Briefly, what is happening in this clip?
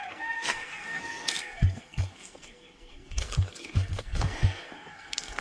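Uneven thumps and scuffs of footsteps on rock as someone climbs.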